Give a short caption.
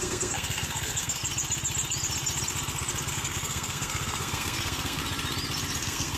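Small goods truck's engine running at low speed close by, a steady low pulsing.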